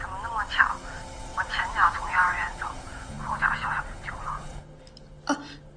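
Speech: a woman talking on a phone call, with faint steady low tones held underneath.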